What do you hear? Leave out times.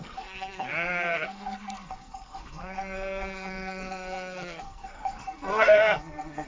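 Flock of sheep bleating: many overlapping wavering calls.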